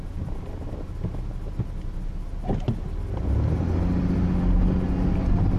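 Car engine rumble heard from inside the cabin, with a few sharp clicks about halfway through. After that the engine note becomes a louder, steady low hum.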